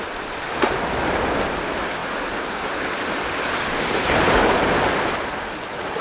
Karya Beach Camp, night time, sounds of waves